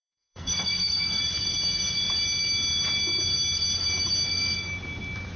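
Electric school bell ringing as a steady high-pitched ring, starting about half a second in, holding for about four seconds and then dying away, over a steady low hum.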